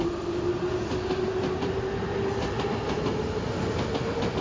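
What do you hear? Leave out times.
Electric commuter train running on the line, its motor whine rising steadily in pitch as it gathers speed, with wheels clicking over rail joints.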